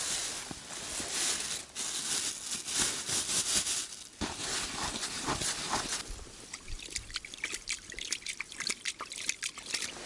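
Dry fishing groundbait pouring out of a plastic packet into a fabric bait bowl, a dense hissing trickle of crumbs, then hands stirring and rustling the crumbly mix with crackly ticks from about six seconds in.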